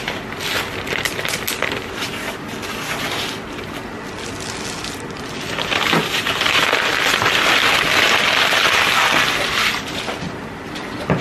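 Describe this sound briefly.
Homemade granola being scooped by a gloved hand into a plastic zipper bag: crinkling plastic of the glove and bag, with dry granola clusters crunching and rattling, in irregular bursts.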